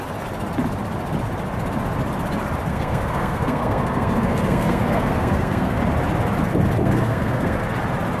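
Bicycle tyres rolling over the wooden plank deck of a steel truss footbridge, giving a rapid, continuous rattling rumble that grows louder, with a couple of sharper knocks about six and a half seconds in.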